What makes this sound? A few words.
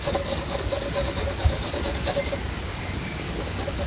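pencil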